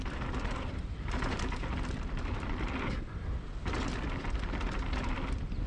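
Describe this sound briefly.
Polygon Siskiu N9 full-suspension mountain bike descending a dirt trail at speed: wind buffeting the camera microphone over tyre noise on dirt, with frequent short knocks and rattles from the bike over bumps and jumps.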